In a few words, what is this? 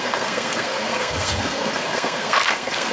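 campfire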